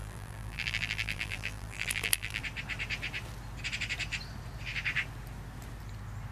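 Eurasian magpies chattering: four bursts of rapid rattling calls, with a single sharp click about two seconds in.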